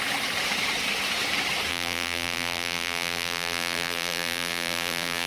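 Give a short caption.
Small mountain stream running over rocks and splashing down little cascades into a pool: a steady rush of water.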